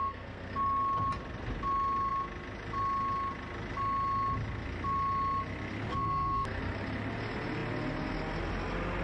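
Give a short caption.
JCB Super Agri 532-70 telehandler's diesel engine running as the machine moves off.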